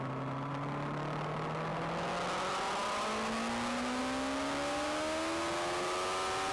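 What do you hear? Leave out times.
Onboard sound of a sport motorcycle engine on a race track.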